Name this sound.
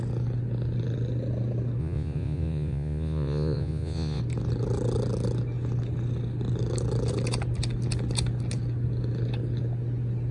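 cat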